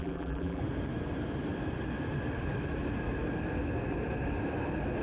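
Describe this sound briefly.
Taipei Metro C381 train pulling out of the station: a steady rolling rumble.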